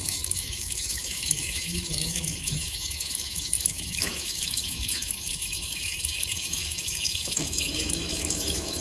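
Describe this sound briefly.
Steady trickling splash of water from an aquarium hang-on-back filter's outflow falling into the tank, with a few faint taps.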